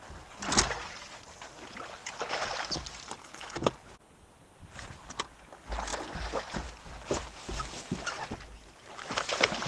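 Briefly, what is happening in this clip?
Hooked largemouth bass thrashing and splashing at the water's surface beside a boat during the fight, in a run of irregular sudden splashes.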